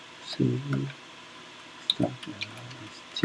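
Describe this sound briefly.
A few faint computer-keyboard keystrokes as a terminal command is typed and entered.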